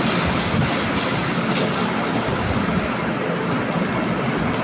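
Shallots, curry leaves and ginger-garlic paste sizzling in oil in a kadai: a steady hiss like light rain, with a couple of faint scrapes of the steel spatula in the first two seconds. The highest part of the hiss drops away a little after three seconds.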